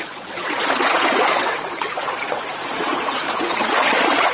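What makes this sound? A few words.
lake waves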